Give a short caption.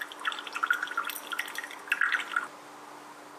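Brewed coffee dripping from a pour-over dripper's paper filter into a mug.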